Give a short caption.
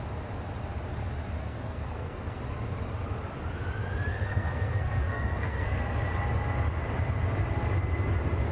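Boeing 737-800's CFM56-7B turbofan engines spooling up to takeoff thrust.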